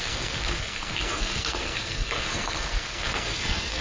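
Mud crabs and onions sizzling in hot oil in a pan, stirred with a wooden spatula: a steady sizzle with scattered light clicks of spatula and shells against the pan.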